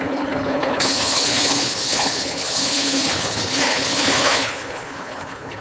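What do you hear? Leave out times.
Robert Hall circular saw bench running with a steady hum, ripping an ash plank.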